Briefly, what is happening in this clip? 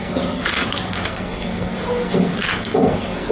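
Small clinks and taps of crisp honeycomb toffee pieces against glass as they are picked from a glass bowl and set on a glass of milk.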